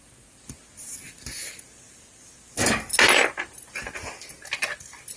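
Dog shifting about inside a wire crate, with faint clicks and one louder rattling clatter about two and a half seconds in as it moves to lie down.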